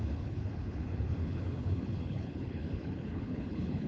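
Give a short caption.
Florida East Coast Railway intermodal freight train's double-stack container well cars rolling past on the rails: a loud, steady rumble of steel wheels on rail, with faint high-pitched ringing tones above it.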